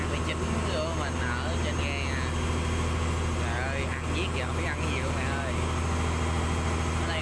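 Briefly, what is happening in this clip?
A boat's engine running steadily while the boat is under way at sea: a continuous, even low drone.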